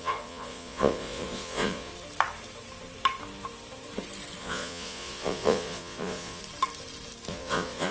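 Wooden spoon scraping and knocking irregularly against a glass bowl and the pot while blended tomatoes are stirred into onions frying in an electric pressure cooker's inner pot, over a steady sizzle.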